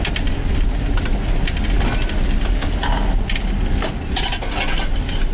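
Motorhome bus driving slowly over a rough, muddy off-road track: steady low engine and road rumble with frequent clicks and rattles as the vehicle jolts over the uneven ground.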